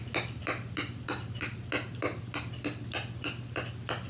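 A woman clicking her tongue in a steady rhythm, about three sharp clicks a second.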